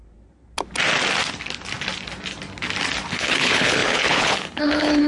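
Thin plastic courier mailer bag being handled and opened, with loud crinkling and rustling that begins with a sharp click about a second in.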